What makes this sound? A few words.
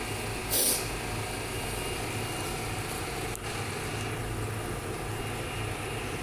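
background hum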